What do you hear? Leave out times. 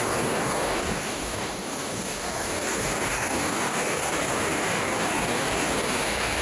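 Calm sea surf: small waves breaking and washing up over a sandy beach.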